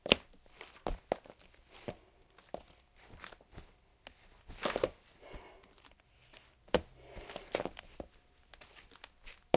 Person staggering and tripping.